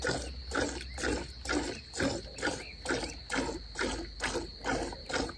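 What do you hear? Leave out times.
Milk squirting from a cow's teats into a plastic bucket during hand milking.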